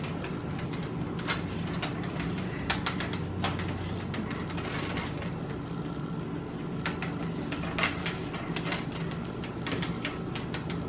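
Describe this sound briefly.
Wire whisk clicking and scraping against a stainless steel mixing bowl as carrot cake batter is beaten by hand, in a quick, irregular run of taps.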